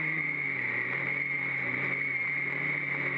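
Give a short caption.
Brushless motors and propellers of a home-built H-frame quadcopter buzzing steadily in flight, picked up by its onboard camera.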